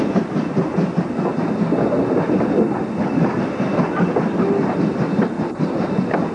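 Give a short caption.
Willamette geared steam locomotive working.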